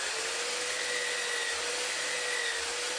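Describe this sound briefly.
A hand file rasping in quick strokes across a small steel knife guard clamped in a vise.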